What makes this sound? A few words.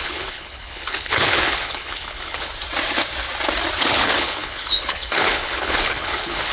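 rustling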